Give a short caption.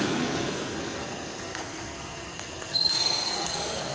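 Table tennis play in a large echoing hall: the ball clicking off paddles and tables in scattered sharp knocks.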